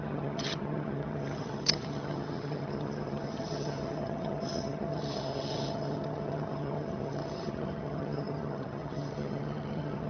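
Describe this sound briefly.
Steady low rumble and hum of the Fred. Olsen cruise ship Borealis's engines and on-board machinery as she moves slowly along the quay, with a faint steady whine over the rumble.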